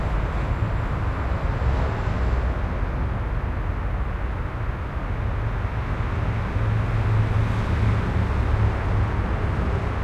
Highway Far Perspective
Cars, Far, Highway, Motorway, Perspective, Road, traffic